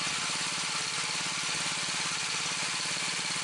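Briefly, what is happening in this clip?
Weima WM 900 tiller's 7 hp engine running steadily.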